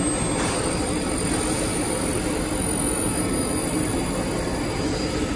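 Minute Key kiosk's key-cutting machine running, a steady mechanical noise with faint steady tones.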